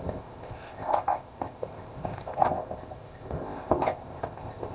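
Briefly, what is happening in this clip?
Cardboard guitar boxes being shoved, slid and stacked inside a metal cargo van: a run of irregular knocks, bumps and scrapes.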